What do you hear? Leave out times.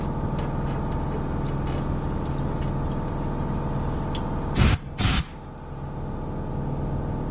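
A steady mechanical hum runs throughout.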